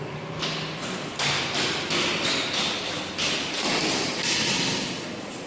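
Children's quad roller skates rolling across a hard tiled floor, with a knock or scuff at each push, roughly every half second to second.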